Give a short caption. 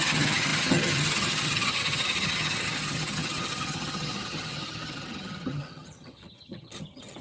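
Angle grinder with a cutoff wheel cutting perforated sheet steel, a steady loud whine with the grating of the cut.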